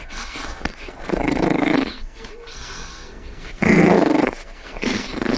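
Pug puppy play-growling while worrying a toy: three short growls, a couple of seconds apart.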